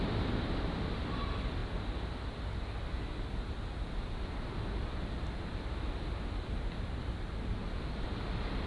牛角, Nangan Township - Walking in the temple
Walking in the temple, Sound of the waves, Dogs barking